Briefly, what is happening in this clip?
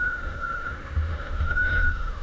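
Skis running through deep untracked snow, with wind buffeting the camera microphone as an uneven low rumble.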